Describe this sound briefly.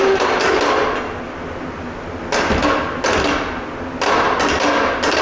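Steel clanking and knocking: a heavy steel plate and 1-2-3 blocks being shifted and set against the boring mill's angle plates.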